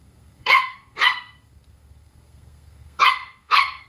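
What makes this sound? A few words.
dog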